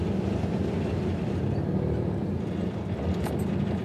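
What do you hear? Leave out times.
Vehicle running and rolling slowly, heard from inside the cab.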